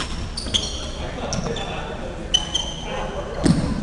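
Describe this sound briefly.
Badminton play in a large, echoing sports hall: repeated sharp racket strikes on the shuttlecock.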